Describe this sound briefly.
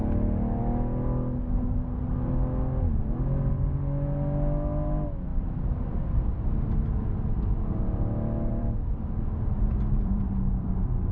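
BMW M135i's turbocharged 3.0-litre straight-six, heard from inside the cabin over steady road and tyre noise.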